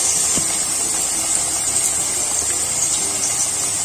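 Steady sizzling of potato wedges coated in samak rice flour deep-frying in hot oil in a kadhai.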